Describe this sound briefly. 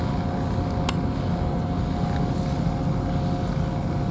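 A steady low engine rumble with a faint constant hum, unchanging throughout, with a few light clicks.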